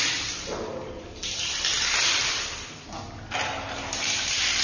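Water spraying and splashing out of a PVC ball-cock float valve. The hiss dies down twice and comes back, as the float is lifted to shut the valve and let go again.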